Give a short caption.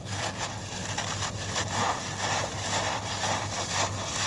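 Coarse, stony sand crushed in the hands and poured back through the fingers: a dense, irregular run of gritty crunches and trickling grains.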